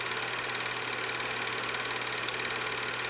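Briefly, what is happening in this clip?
8mm film projector running steadily: a rapid, even mechanical clatter over a constant motor hum.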